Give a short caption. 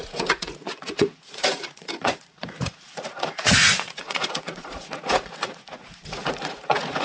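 Plastic drain pipe being handled and laid on crushed-stone gravel: irregular crunching of stones and knocks and scrapes of the pipe.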